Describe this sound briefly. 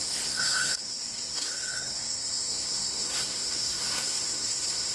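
A steady, high-pitched drone of insects.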